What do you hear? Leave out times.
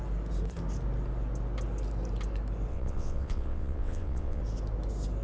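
A steady low hum and background noise, with scattered light clicks from working a computer's keyboard and mouse.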